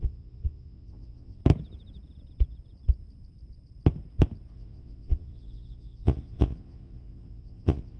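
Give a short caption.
Aerial firework shells bursting, heard from about 800 m away.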